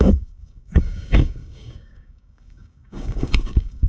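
A few separate knocks and clunks, the loudest a little over a second in, then a shuffling, rustling noise with more knocks near the end.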